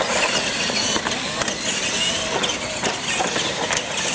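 Radio-controlled monster trucks racing on concrete: small electric motors and gearboxes whining, the pitch sliding up and down with speed, with a few short knocks as the wheels hit the obstacles.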